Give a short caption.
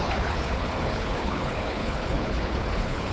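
Steady road traffic noise, an even rumble with no single event standing out.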